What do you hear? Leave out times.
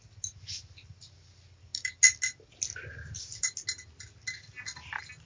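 Kittens and their mother cat eating from small food bowls: scattered clicks and clinks of teeth and food against the bowls.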